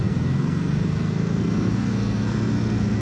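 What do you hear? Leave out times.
ATV engine running continuously under way.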